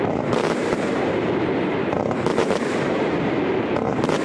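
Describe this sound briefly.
Fireworks display.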